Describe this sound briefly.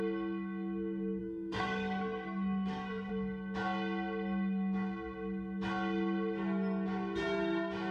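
Church bells ringing.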